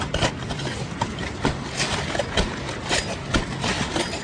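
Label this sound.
water, plants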